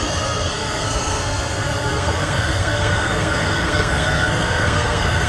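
Jet airliner engines running, a steady rumble and hiss with a thin whine that slowly rises in pitch.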